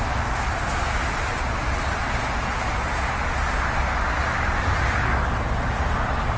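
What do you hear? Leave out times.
Steady jet engine noise from airliners on the airfield, with wind rumbling on the microphone.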